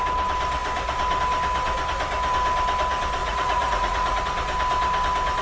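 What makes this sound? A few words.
engine cranking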